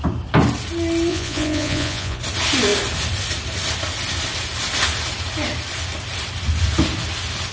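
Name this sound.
pouring sand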